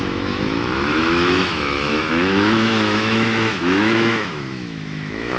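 Dirt bike engine revving, its pitch surging up and falling back several times as the bike pulls through deep mud.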